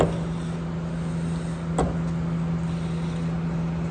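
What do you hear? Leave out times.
Steady hum of a shop heater running. A few faint clicks come as a plastic thru-hull fitting is pressed and seated in its hole in the hull.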